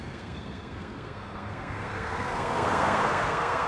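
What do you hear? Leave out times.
Freight train rolling past over the rails with a steady low rumble, mixed with cars going by on the road.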